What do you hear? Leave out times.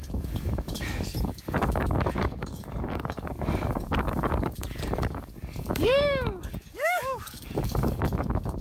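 Wind buffeting and rumbling on a phone's microphone on an exposed snowy summit, with handling noise.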